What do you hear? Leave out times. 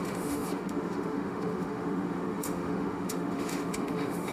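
Crab shells being cracked and picked apart by hand over a plate, with scattered small cracks, clicks and occasional clinks against the dishes, a few sharper ones standing out. Under it runs a steady low hum.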